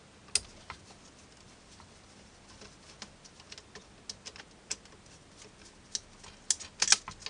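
Scattered light clicks and taps of a screwdriver and small metal and plastic parts as screws are taken out of a VCR's cassette loading motor mount, with a quick cluster of louder clicks near the end.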